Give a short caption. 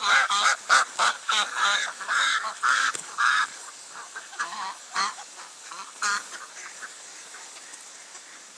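Ducks quacking.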